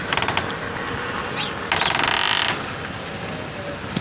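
A short, faint rattle of rapid clicks near the start, then a louder rattling run of fast, evenly spaced clicks lasting under a second, about halfway through.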